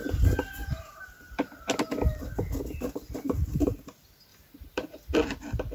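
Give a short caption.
Hens clucking, with small clicks and low knocks from a screwdriver tightening the screws of a motorcycle's stepper-motor idle valve into its plastic airbox.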